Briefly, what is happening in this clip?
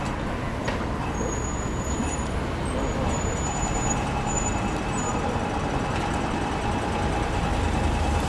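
City street traffic: a steady low rumble of cars and buses.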